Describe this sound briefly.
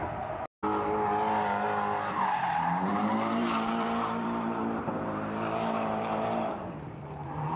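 Drift cars practicing on a track: engines revving up and down while tyres squeal through long slides.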